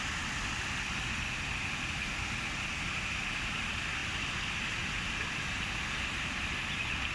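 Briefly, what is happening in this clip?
A small stream bubbling and splashing steadily over rocks, an even rushing sound with no change in level.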